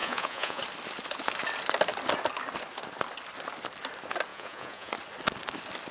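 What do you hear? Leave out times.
Mountain bike tyres rolling fast downhill over dry leaf litter, a continuous crackling hiss dotted with sharp clicks and a few louder knocks as the bike goes over bumps.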